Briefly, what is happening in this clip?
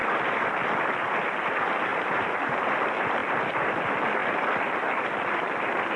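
Live theatre audience applauding: steady, dense clapping that greets an actor's entrance on stage.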